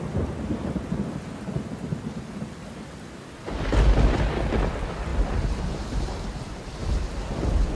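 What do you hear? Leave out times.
Stormy weather.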